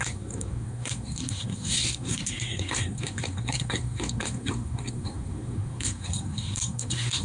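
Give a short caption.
Paint marker clicking repeatedly as it is being activated to start the paint flowing, with irregular sharp clicks.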